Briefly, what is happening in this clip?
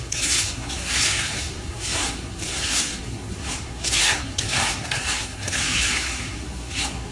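Utensil stirring Wheaties flakes into melted chocolate in a metal saucepan.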